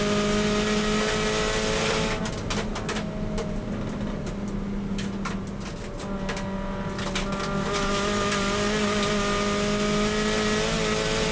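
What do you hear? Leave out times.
Audi TT Cup race car's engine heard from inside the cabin, running at high revs under full throttle.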